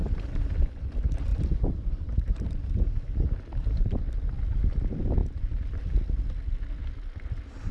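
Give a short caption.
Mountain bike riding over rough trail: wind buffeting the camera microphone, with frequent clicks, rattles and knocks from the bike.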